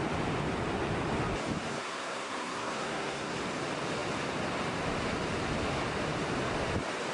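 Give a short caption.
Hurricane wind and heavy rain rushing steadily.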